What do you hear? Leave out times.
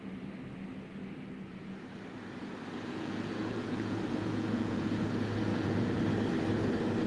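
Bombardier Q400 (Dash 8-400) turboprop with one engine running at ground idle while parked, its propeller turning: a steady drone with a low hum.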